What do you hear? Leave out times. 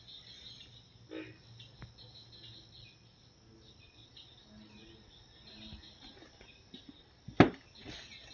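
Early-morning outdoor ambience: a steady high insect drone with faint, repeated small bird chirps.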